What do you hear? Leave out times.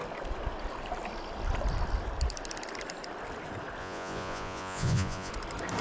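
River water lapping and rushing against a drift boat's hull.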